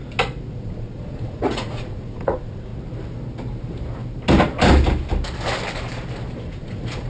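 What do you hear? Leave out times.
Scattered knocks and clunks of an office door and a person coming into the room.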